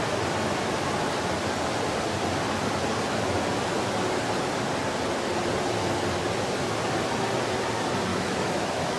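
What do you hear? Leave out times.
Steady rush of water falling from the rim of a tiered ornamental fountain into its pool below, an even splashing that does not change.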